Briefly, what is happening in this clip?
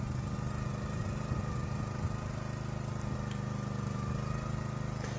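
Walk-behind tractor's small engine running steadily under load, pulling a spinner-type potato digger through the soil.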